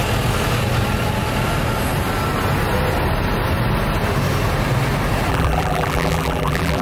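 Diesel farm tractors, among them a Claas and a Massey Ferguson, running as they drive slowly past one after another, with a steady low engine hum.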